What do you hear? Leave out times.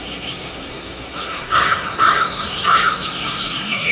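Wild birds calling and chirping in a busy chorus.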